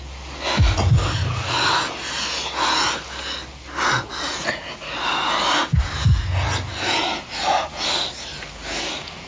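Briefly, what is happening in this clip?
A woman's heavy breathing and gasps during lovemaking, over deep heartbeat thuds.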